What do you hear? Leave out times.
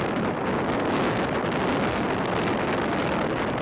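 Strong wind blowing across the microphone, a steady rushing noise, with breaking surf beneath it.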